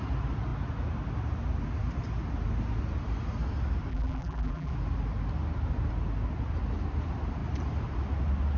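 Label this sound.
traffic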